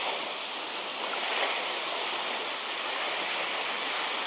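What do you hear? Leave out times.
Small sea waves washing up a sandy shore.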